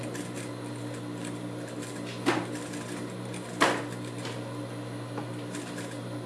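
Industrial sewing machine's motor humming steadily while felt is stitched, with two sharp clicks in the middle.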